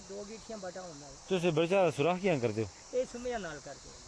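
Men talking, loudest a little over a second in, over a steady high chirring of crickets.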